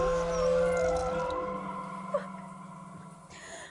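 Tense horror-film score: a sudden loud sting that holds steady, eerie tones with a wavering, howl-like edge, fading away over a few seconds.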